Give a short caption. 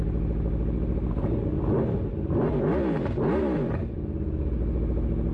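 Motorcycle engine running under way.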